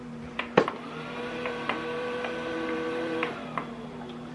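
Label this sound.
robot vacuum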